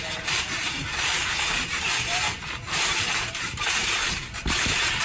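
Trampoline being bounced on: a series of short, noisy creaks and thuds from the mat and springs, about one a second, with a heavier thud near the end.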